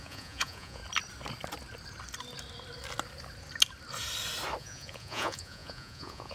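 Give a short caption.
Grilled whole chicken being torn apart by hand: scattered sharp crackles and snaps of crisp charred skin and meat.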